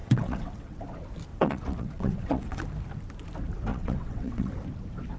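Knocks and clicks of a fishing rod and a freshly caught whiting being handled aboard a small aluminium boat, over a low rumble of wind and water. The two loudest knocks come about a third of a second and one and a half seconds in.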